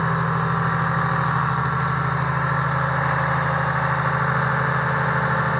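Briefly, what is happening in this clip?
Detroit Diesel 6V53 two-stroke V6 diesel running at a steady speed.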